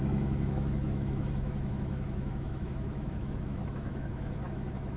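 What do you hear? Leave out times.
Kenworth W900 semi truck's diesel engine running steadily under load at highway speed.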